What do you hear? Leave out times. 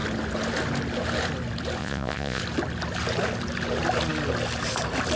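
Shallow lake water sloshing and lapping as a person wades through it toward the shore.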